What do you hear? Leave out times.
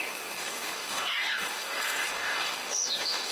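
Wild bird calling: a few short high notes.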